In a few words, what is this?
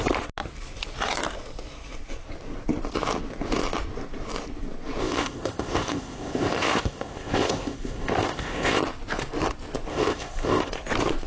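ice crunching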